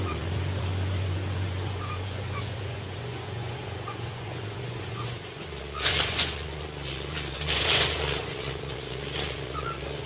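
Dry bamboo leaves and litter rustling and crackling as a person moves through and handles the thicket, starting about halfway through. A steady low hum sits beneath it and drops in pitch about halfway, with faint short bird chirps scattered throughout.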